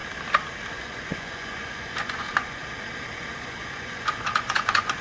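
Elevator hall call buttons, Otis-style square Lexan pushbuttons, pressed by hand: small sharp clicks in three short groups, the last a quick run of several presses.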